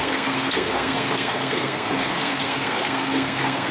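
Heavy rain falling steadily, a dense even hiss of a downpour.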